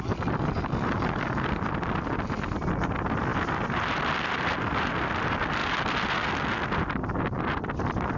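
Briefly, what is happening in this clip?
Steady, loud wind rumbling on the microphone aboard a small boat on choppy sea, over the rush of the water.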